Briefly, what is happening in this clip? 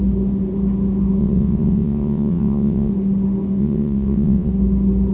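Steady low hum over faint hiss: room tone, with no distinct event.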